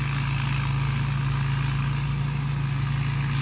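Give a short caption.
Rice combine harvester's diesel engine running steadily as it harvests: a constant low drone, with a thin high whine above it that wavers slowly in pitch.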